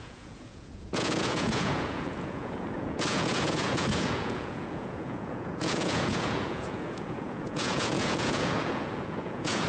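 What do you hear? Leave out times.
Fireworks battery heard close to the firing site, firing volleys of shots.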